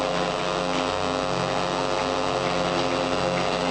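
Soft held keyboard chord, a steady drone of sustained notes with no change in pitch.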